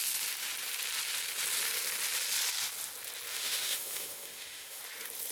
SAND POUR
Grabbing sand and pourring it on a pile of sand. Close perspective
pour, sable, pouring, sand, texture, grain, grabbing